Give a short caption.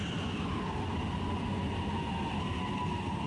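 High Capacity Metro Train, an electric multiple unit, pulling away from the platform.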